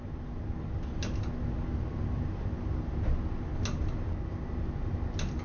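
Pull-string ceiling light switch clicking three times, a couple of seconds apart, as the bulb is switched on and off, over a steady low hum.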